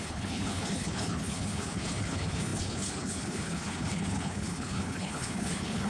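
Double-stack intermodal well cars of a freight train rolling past, a steady rumble of steel wheels on rail with repeated clicks as the wheels cross rail joints.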